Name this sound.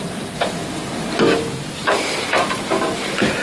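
handling knocks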